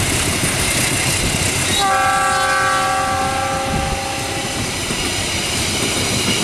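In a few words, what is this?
train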